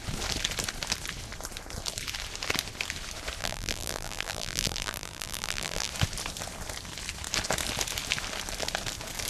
Spider Horde (1 min) STEREO 01
A sound created to suggest a horde of spiders crawling over the ground.
If you desire to use it, please include a credit to 'The Black Dog Chronicles' and provide the link, here:
thank you to everyone who contributes to this community.
creeping, creepy, horde, horror, insect, scary, spider